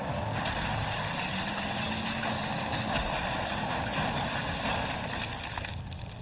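Film sound of a car rolling over in the dirt: a loud, continuous rush of vehicle noise that cuts in abruptly just after the start, with an engine note rising and then falling in the middle.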